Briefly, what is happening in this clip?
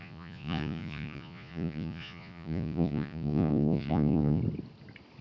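Wind buffeting the phone's microphone in uneven gusts, over water sloshing around a man wading chest-deep in a muddy estuary.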